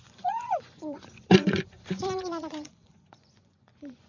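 A high-pitched voice making short wordless calls, one rising and falling, then a longer held one, with a sharp knock about one and a half seconds in.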